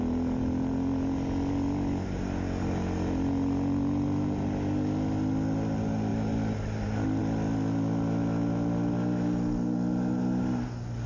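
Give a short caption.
Snowmobile engine running at a steady cruising speed.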